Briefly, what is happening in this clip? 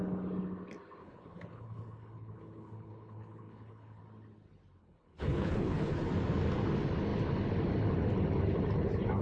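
Piper Cherokee PA-28-180's four-cylinder engine and propeller heard inside the cabin, droning at reduced landing power.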